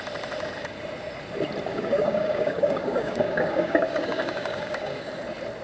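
Scuba regulator exhaust bubbles gurgling and burbling underwater, heard through an underwater camera housing, in an irregular run that keeps going.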